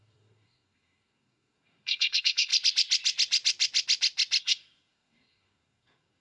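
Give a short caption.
Caged olive-winged bulbul (kapas tembak) singing loudly and clearly.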